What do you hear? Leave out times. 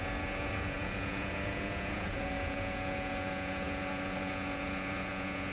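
IndyCar's 2.2-litre twin-turbocharged V6, heard from the car's onboard camera, held at steady high revs with only slight dips in pitch now and then, over a haze of wind and tyre noise.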